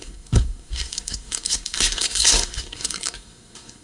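Football trading cards being handled and shuffled by hand: a few sharp taps, the loudest about half a second and two seconds in, and a short scraping rustle of card stock a little after two seconds.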